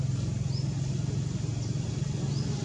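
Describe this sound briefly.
Outdoor ambience.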